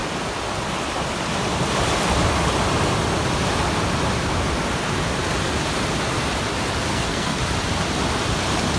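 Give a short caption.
Sea waves washing in and breaking over rocks along a rocky shore, a steady rush that surges louder a couple of times, with sea breeze on the microphone.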